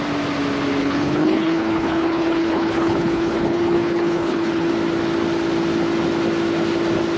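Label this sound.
outboard motor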